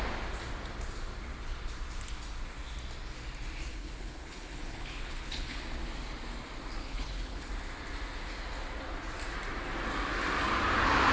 Ruifang, New Taipei City - ancient tunnel
Ruifang District, New Taipei City, Taiwan